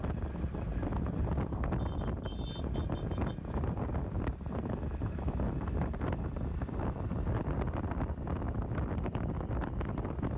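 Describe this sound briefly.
Wind buffeting the microphone on a moving motorcycle, over the rumble of the motorcycles' engines.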